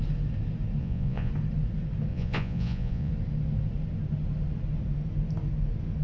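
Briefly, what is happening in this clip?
Steady low hum of room noise, with a few faint short rustles and clicks as paper is handled close to a hand-held phone.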